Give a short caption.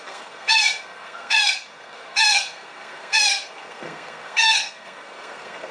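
Betet parakeet calling in a run of about eleven short, harsh squawks, each sliding slightly down in pitch.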